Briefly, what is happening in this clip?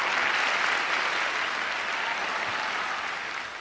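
A live audience applauding.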